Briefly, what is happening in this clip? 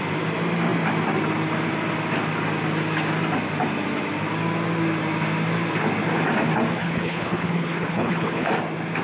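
Komatsu PC300LC hydraulic excavator's diesel engine running steadily, its note shifting back and forth between two pitches.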